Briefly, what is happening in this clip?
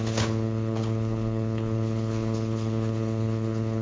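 Steady electrical mains hum, a low buzzing drone.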